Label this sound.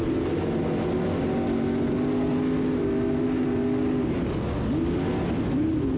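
race car engine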